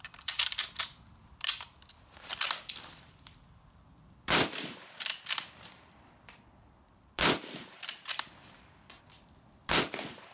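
An M1917 bolt-action rifle in .30-06 is fired three times, roughly two and a half to three seconds apart, in a timed rapid-fire string. Shorter, quieter metallic clicks of the bolt being worked come before the first shot and between the shots.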